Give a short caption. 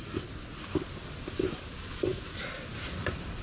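Wooden stirring stick working stiff maize-meal porridge in a metal cooking pot.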